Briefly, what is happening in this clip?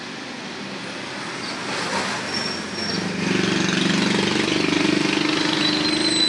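Street traffic noise.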